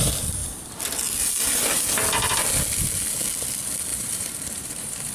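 Marinated duck pieces sizzling on a charcoal grill's wire grate: a steady, dense sizzle that dips briefly just before a second in, then picks up again.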